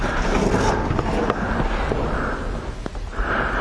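Leather motorcycle jacket rustling and scraping against rough concrete as a person squeezes through a narrow bunker opening, with a few light knocks and a low rumble of wind on the microphone.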